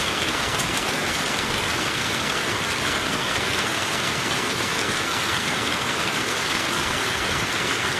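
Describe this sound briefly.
Heavy rain pouring steadily onto broad banana leaves and a lawn, an even, unbroken hiss of downpour.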